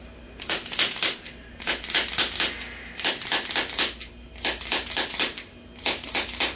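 Handheld chiropractic adjusting instrument firing against the base of the neck. It makes rapid clicking taps in short clattering bursts of about a second, with brief pauses between bursts.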